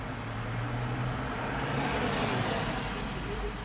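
Road traffic heard from inside a stationary car: a vehicle passing by, its noise swelling to a peak midway and fading again over a low steady hum.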